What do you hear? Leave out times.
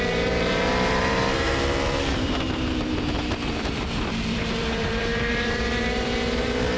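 Tuned Aprilia Tuono V4 1100 motorcycle engine under hard riding, its pitch climbing under throttle and dropping back again and again as it is ridden through the gears and bends.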